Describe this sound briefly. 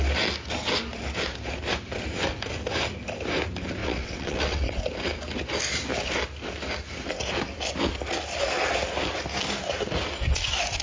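Thick freezer frost being scraped and broken loose with a plastic ice scraper: a dense, continuous run of short crunching scrapes and crackles.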